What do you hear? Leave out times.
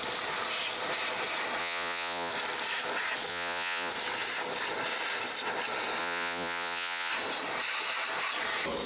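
Steady airy hiss of the excavator cab's ventilation fan blowing.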